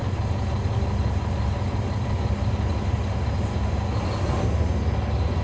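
The Caterpillar C13 ACERT diesel engine of a NABI 40-SFW transit bus running steadily, a deep even drone heard from the rear seats inside the cabin.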